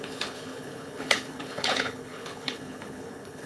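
Handful of light clicks and taps from metal multimeter probe tips touching and leaving an LED strip's contact pads, the sharpest about a third of the way in and a quick cluster around the middle. A faint steady hum runs underneath.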